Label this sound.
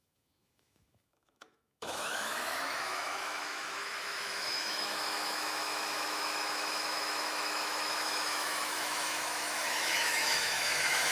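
panel saw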